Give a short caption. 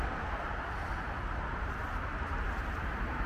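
Wind buffeting the microphone: a steady rumbling rush.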